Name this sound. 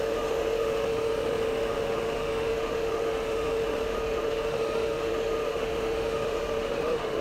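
truck engine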